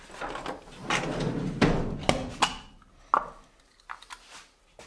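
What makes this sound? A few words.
clatter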